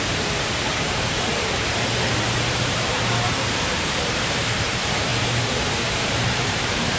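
The Rain Vortex, an indoor waterfall over 40 m tall, pouring from the dome into its pool: a steady, even rush of falling water.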